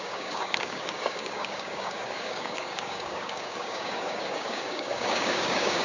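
Steady hiss of running or falling water with scattered small clicks, growing louder and fuller about four and a half seconds in.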